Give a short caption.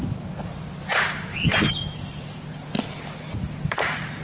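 Sledgehammer striking the top of a square wooden fence post to drive it into the ground: about seven sharp blows at uneven intervals, the first the heaviest.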